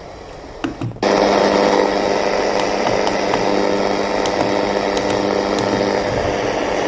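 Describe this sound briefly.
Clicks, knocks and rubbing from handling a Retekess V115 pocket radio as its telescopic antenna is pulled out and its buttons are pressed.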